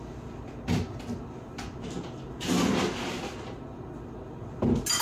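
Kitchen handling sounds: a knock about a second in, a brief rustle around three seconds, then a thump and a ringing clatter near the end, like a cabinet door and cookware being moved.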